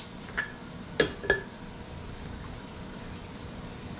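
A few clicks and knocks as a carton is handled, then liquid poured from the carton into a NutriBullet blender cup, a faint steady pouring sound.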